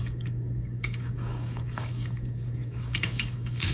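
Small pieces of cut art glass clicking and tapping as they are laid out and nudged together on a work surface: scattered light clicks, a few close together a little after three seconds and the loudest one just before the end, over a steady low hum.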